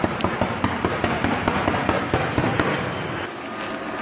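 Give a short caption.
Sustained small-arms gunfire in rapid bursts.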